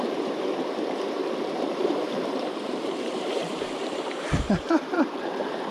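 Mountain river rapids: white water rushing steadily over rocks close by. A few brief low bumps come about four and a half seconds in and again near the end.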